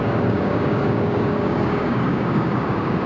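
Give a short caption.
Engine and tyre noise of a BMW Z4 heard from inside its cabin at highway speed.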